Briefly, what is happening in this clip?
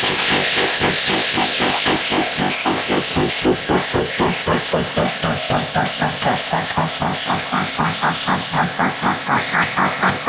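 GWR Hall-class steam locomotive 4930 "Hagley Hall" working hard past, its exhaust beating out a rapid, even rhythm over steam hiss as it pulls away from a speed restriction.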